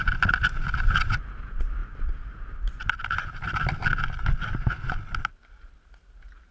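Mountain bike ridden fast down a rough dirt forest trail: wind buffeting the microphone, repeated knocks and rattles from the bike over bumps, and a steady whine. The noise cuts off abruptly about five and a half seconds in, leaving only a faint background.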